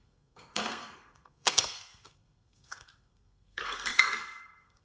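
A small plastic tub of soft modelling clay being opened and the clay handled: four sharp plastic snaps and rustles. The last one is longer, with a brief squeak.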